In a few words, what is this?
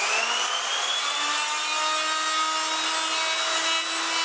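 router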